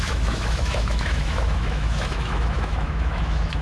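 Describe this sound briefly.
Wind buffeting the microphone as a steady low rumble.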